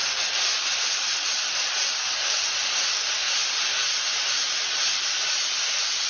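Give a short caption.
Handheld angle grinder grinding down the welds on a steel motorcycle exhaust pipe.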